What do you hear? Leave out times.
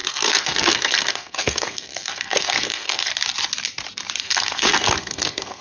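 Foil wrapper of an Upper Deck hockey card pack being torn open and crinkled in the hands: a dense run of sharp crackles and tearing.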